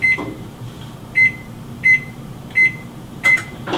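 Electric range oven control panel beeping five times as its touch keys are pressed to set the oven to preheat to 325°F, each beep short and high-pitched.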